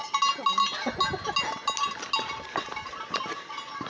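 Goats bleating, with a loud bleat right at the start. Repeated short ringing clinks follow through the rest.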